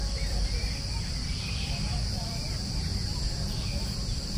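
Rural outdoor ambience: a steady high chirring of insects with faint, scattered bird chirps and a low rumble underneath.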